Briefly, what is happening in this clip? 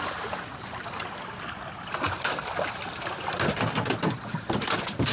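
Water sloshing against a fishing boat's hull over a steady hiss, with a few sharp knocks.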